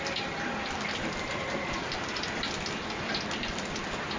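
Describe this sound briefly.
Heavy rain falling steadily, a dense patter of many drops.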